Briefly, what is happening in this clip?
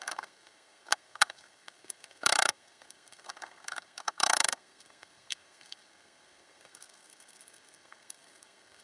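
Hands working small hardware under the sled of an ice-fishing shelter: scattered clicks, scrapes and rustles as nuts and washers are threaded by hand onto stove bolts through the skis.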